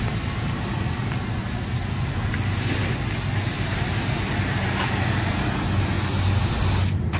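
Softwash hose nozzle spraying cleaning chemical onto a stucco wall at low pressure: a steady hiss that cuts off suddenly about seven seconds in.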